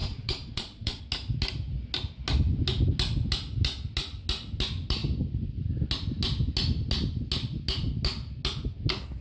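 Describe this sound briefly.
A hammer tapping the spine of a knife blade to drive it down through a bamboo pole and split it.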